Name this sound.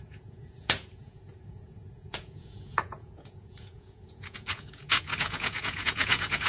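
pepper mill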